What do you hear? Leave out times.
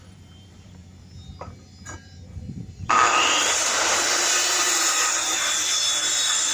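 A few light knocks.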